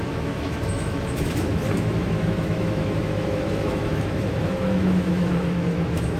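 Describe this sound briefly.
Scania N230UD double-decker bus's five-cylinder diesel engine and drivetrain running under way, heard from inside the upper deck.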